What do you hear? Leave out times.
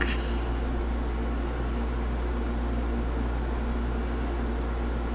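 Steady low hum with a constant hiss, unchanging throughout.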